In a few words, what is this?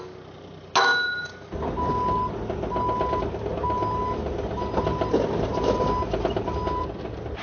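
mini excavator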